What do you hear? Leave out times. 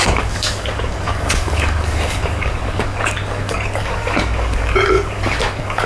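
Close-up mouth sounds of eating chicken feet by hand: irregular chewing, biting and smacking, with a steady low hum underneath.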